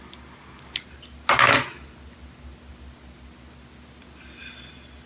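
A few faint ticks, then a short, sharp clatter of clicks about a second in from a plastic butane utility lighter being handled while an incense stick is lit.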